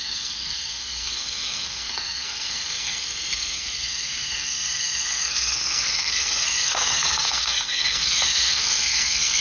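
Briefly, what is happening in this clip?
LEGO Mindstorms NXT robot's servo motors and gear trains whining as it follows a line, the pitch wavering up and down as the motors speed up and slow down to steer.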